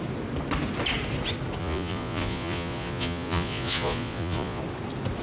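Boxing gloves striking in an exchange of punches: about seven sharp smacks at uneven spacing over a steady arena murmur.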